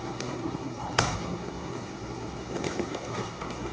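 Cardboard toy packaging being opened by hand: one sharp snap about a second in, then faint handling rustle with a few small clicks.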